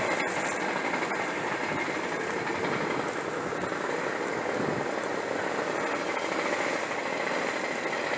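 Wildfire burning through brush and trees at close range: a steady, dense crackle of flames.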